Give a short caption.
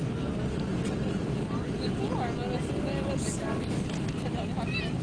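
Airbus A310-300 cabin noise heard from a window seat as the airliner rolls on the runway after landing: a steady low rumble of engines and rolling wheels.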